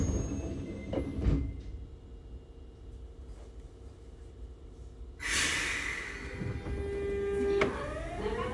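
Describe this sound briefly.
Osaka Metro 22 series subway car at a station.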